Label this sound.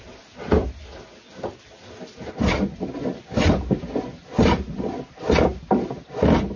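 woodworking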